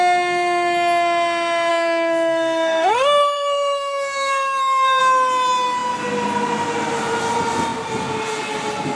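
Fire engine siren sounding a wail: the pitch jumps up about two and a half seconds in, then slowly falls for the rest of the time. A low rumble joins in partway through as the truck goes by.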